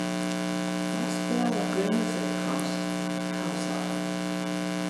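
Steady electrical mains hum, several fixed tones held evenly throughout, with a few faint brief sounds between about one and a half and three seconds in.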